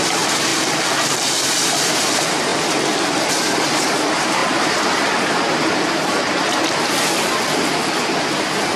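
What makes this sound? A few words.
ambient noise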